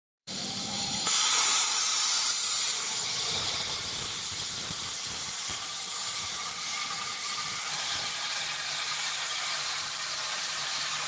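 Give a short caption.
LGK 200A air plasma torch on a CNC cutting table cutting 25 mm thick metal plate: a steady, loud hiss of the plasma arc.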